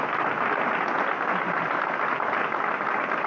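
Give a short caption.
Crowd applauding.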